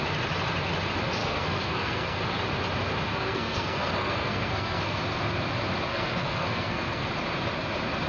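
International Harvester hot farm pulling tractor's diesel engine running steadily at the end of a pull, sitting still hooked to the sled.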